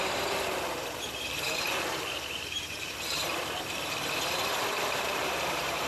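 Engine of a WWII army truck running steadily, a low, even pulsing throughout.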